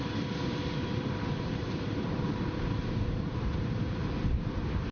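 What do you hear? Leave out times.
Fendt Vario 820 TMS tractor's six-cylinder diesel running steadily under load while its Dragone butterfly mulcher's rotors chop a standing dry cover crop: a continuous mix of engine noise and mulcher whirr with a few held tones.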